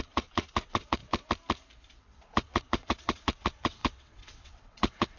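Airsoft rifle firing on full auto, about seven shots a second, in three bursts with short pauses between.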